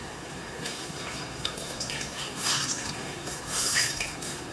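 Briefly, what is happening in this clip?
Scattered light clinks and taps of a glass jar and utensils against a hammered aluminium saucepan as mango purée is added.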